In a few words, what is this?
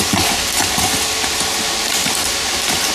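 horse hooves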